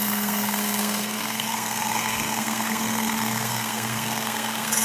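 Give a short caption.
Work Sharp belt sharpener with the Blade Grinding Attachment running at a raised speed, its motor humming steadily.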